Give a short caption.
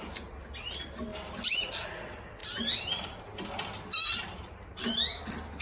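Caged domestic canaries calling.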